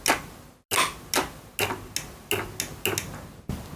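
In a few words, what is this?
desoldering gun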